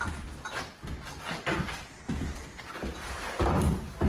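Scattered light knocks and clicks of handling as a length of crown molding is set on a miter saw stand and clamped in place with a quick-release bar clamp, with a louder knock near the end. The saw is not running.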